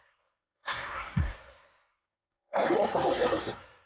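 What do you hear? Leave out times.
Wooden spatula stirring and scraping a cabbage and potato curry around a metal wok, in about six short bursts with gaps between and a few dull knocks.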